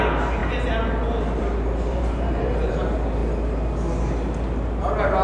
Willoughby St, Brooklyn, NY, USA - Jay Street–MetroTech Station at Night
Jay Street–MetroTech Station.
Late-night commuters, and train announcements.
United States, February 2022